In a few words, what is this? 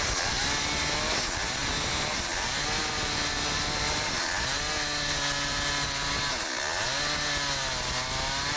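chainsaw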